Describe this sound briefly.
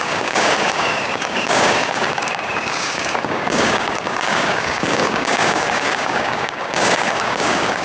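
New Year's Eve fireworks and firecrackers going off all around: a dense, unbroken run of bangs and cracks.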